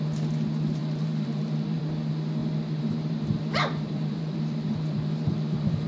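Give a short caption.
Litter of four-week-old puppies scuffling over a rubber toy.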